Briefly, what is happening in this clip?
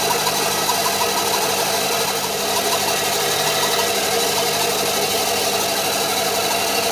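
Rexon BS10SA bandsaw running steadily, its blade cutting the corners off a small maple block.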